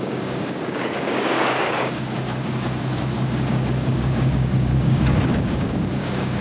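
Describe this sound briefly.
A boat's engine drones steadily under the rush of water along the hull and wind buffeting the microphone.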